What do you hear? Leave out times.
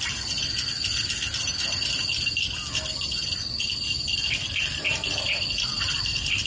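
Insects keep up a steady, high-pitched drone in riverside vegetation.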